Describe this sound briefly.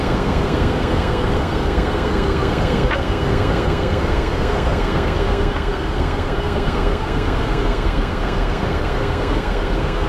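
Steady cockpit noise of a Cessna Citation Bravo jet in flight: rushing airflow and the hum of its twin turbofan engines, with a faint steady whine, unchanging throughout.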